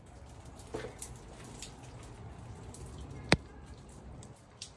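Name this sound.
dripping water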